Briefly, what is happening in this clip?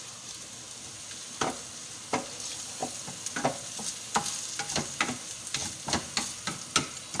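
Ground pork, onion and garlic sizzling as they sauté in a nonstick pan, with a spatula stirring and scraping against the pan.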